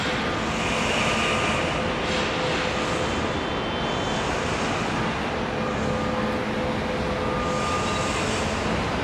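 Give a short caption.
Steady city street noise: road traffic passing a construction site, over a constant low machine hum.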